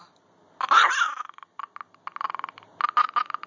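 Dog whining: one louder drawn-out cry about a second in, then a quick broken run of short high squeaks.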